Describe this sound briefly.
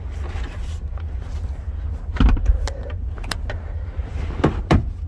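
Hard plastic clicks and knocks as the rear dash vent and USB port panel of a Tesla Model 3 is pressed by hand back into the console and its trim clips snap into place.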